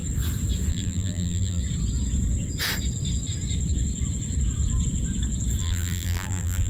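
Open rice-field ambience: a low, buffeting wind rumble on the microphone under a steady, thin, high insect drone, with one sharp click a little under three seconds in.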